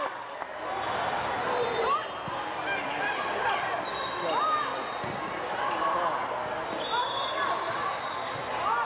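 Indoor volleyball rally on a sport court: sharp smacks of the ball being hit and many short squeaks of sneakers on the court, over a steady din of voices and shouts from players and spectators.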